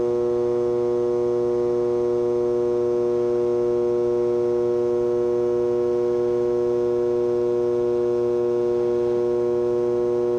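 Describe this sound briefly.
Small electric furnace blower motor running steadily, giving a constant electrical hum made of several held tones.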